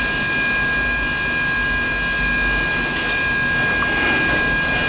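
Steady background hiss with faint, constant high-pitched electrical whines and no distinct event, apart from a few faint ticks.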